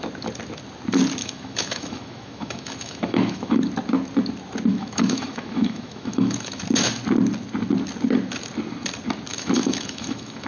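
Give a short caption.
Biting and chewing a lump of dry edible apricot clay: a steady run of crunching and crumbling, with a few sharp snaps as pieces break off.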